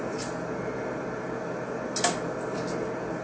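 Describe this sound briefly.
Eggshell crackling and peeling off a hard-boiled egg by hand: faint, irregular small crackles and clicks.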